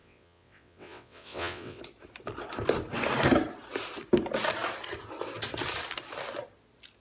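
Paper and packaging rustling and crinkling as sheets are pulled out of a cardboard box, starting about half a second in and stopping shortly before the end, with a few sharp crackles along the way.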